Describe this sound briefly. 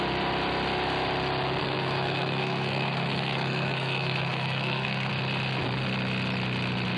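BMW R1200RT's boxer twin engine running at road speed over a steady rush of wind and road noise, its note stepping up and down a few times as the rider works through the bends.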